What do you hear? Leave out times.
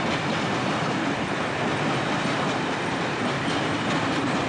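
Freight wagons rolling past close.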